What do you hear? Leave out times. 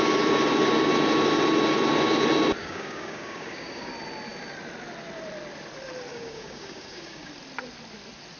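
Radio-controlled CH-53 helicopter's JetCat turbine and rotor whining steadily at a high pitch.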